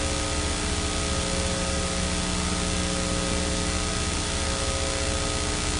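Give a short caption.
Steady electrical mains hum and hiss, with no other sound, as on the soundtrack of a transferred silent home movie.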